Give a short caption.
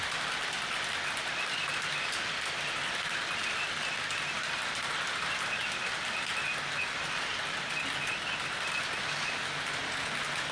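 Model freight train rolling around a curved track, a steady rumble of small wheels with fine rapid clicking over the rail joints and a low motor hum.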